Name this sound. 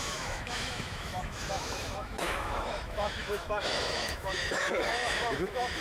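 voices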